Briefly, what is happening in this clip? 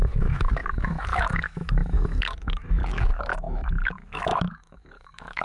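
Underwater sound through a camera housing: water rushing and bubbling around scuba divers, with repeated surges of regulator exhaust bubbles.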